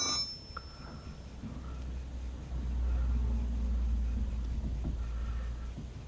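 A sharp metallic clink with a thin ringing tail that fades over about a second and a half, from steel parts or a tool knocking together at a car's steering track rod end. A low rumble swells from about two and a half seconds in and eases off near the end.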